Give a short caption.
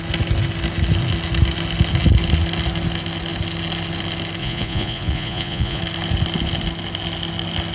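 External automatic pipe welding machine laying a cap pass on a pipe joint: a steady welding-arc hiss and crackle over an electric hum.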